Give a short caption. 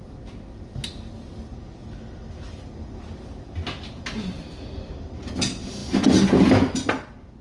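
Kitchen handling sounds off to one side.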